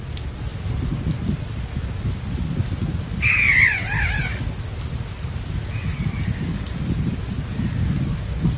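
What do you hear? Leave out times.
Outdoor lakeside ambience: a low, uneven rumble of wind and lapping water.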